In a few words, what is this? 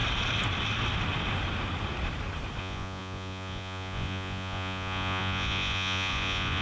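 wind noise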